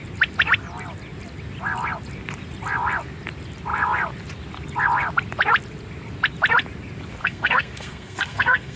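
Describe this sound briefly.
Quail calling: short, sharp calls repeated many times, often in quick pairs and threes.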